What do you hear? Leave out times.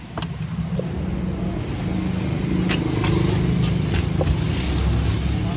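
A car engine running with a steady low rumble, with plastic carrier bags rustling and a few sharp knocks.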